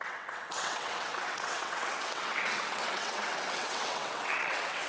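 Audience applauding, starting abruptly and filling out within the first second.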